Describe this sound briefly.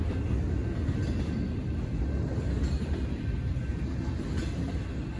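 Double-stack intermodal well cars rolling past on the rails: a steady low rumble of steel wheels with clicking over the rail joints.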